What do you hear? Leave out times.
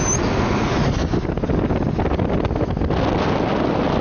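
Steady road and engine noise of a taxi travelling at speed.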